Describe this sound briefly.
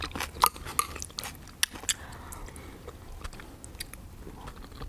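Close-miked eating sounds: a mouth chewing and slurping cheesy noodles, with many short wet, sticky mouth clicks.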